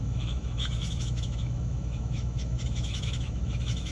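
Marker nib scratching over cardstock in many quick, short strokes as a stamped flower is coloured in, over a steady low hum.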